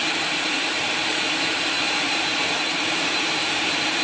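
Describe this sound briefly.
Food processor motor running at full speed, its blade grinding roasted hazelnuts into a paste.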